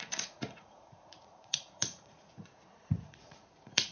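Small plastic Lego pieces being handled and pressed together, giving a scattered series of short sharp clicks, with a duller knock about three seconds in.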